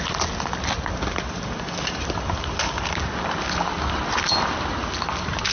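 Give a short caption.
Scattered light clicks, crackles and scuffs of movement on a gravel surface, over a steady low rumble.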